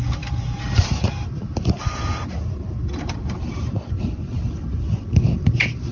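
All-in-one inkjet printer running: a steady low hum with scattered clicks, a short whir about one and a half seconds in, and a sharper click just before five and a half seconds in.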